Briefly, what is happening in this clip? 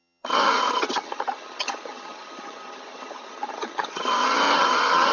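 Sewing machine running in several short bursts of stitching, its motor speeding up and slowing between stops.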